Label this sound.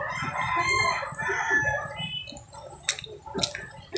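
rooster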